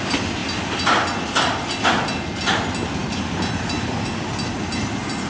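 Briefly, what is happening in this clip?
Double-stack intermodal freight train rolling past: a steady rumble of steel wheels on rail.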